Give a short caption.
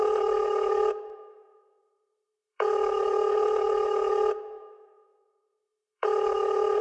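Sampled telephone ringing.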